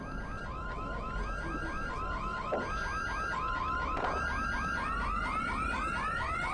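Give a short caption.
Car alarm sounding with fast repeating chirps.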